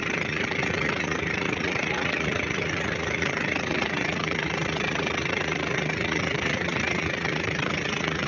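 Engine of a motorized bangka (outrigger boat) running steadily while under way, with water splashing against the hull and outrigger floats.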